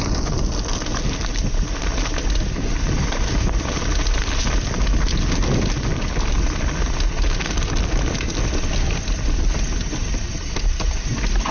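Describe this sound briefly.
Mountain bike descending a dirt trail at speed: tyres crunching over dirt and stones, the bike rattling and clattering over bumps, with wind buffeting the camera's microphone.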